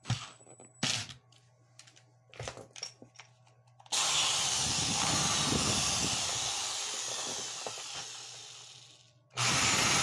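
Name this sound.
power drill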